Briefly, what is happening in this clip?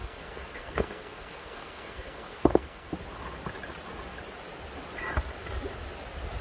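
Stones knocking and clattering as rocks are pulled out of a dry stone wall and set down, about ten sharp knocks scattered irregularly, over a steady rushing background noise.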